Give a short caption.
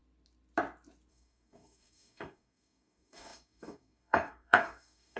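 Kitchen knife chopping avocado on a wooden cutting board: about fifteen irregular knocks of the blade on the board.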